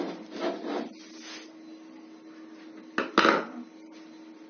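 Plastic housing of a water purifier rubbing and scraping as its cover is handled, with one louder scrape about three and a half seconds in. A faint steady hum runs underneath.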